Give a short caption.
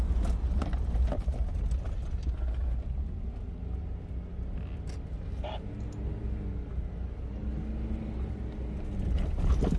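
Off-road vehicle driving over desert sand, heard from inside the cabin.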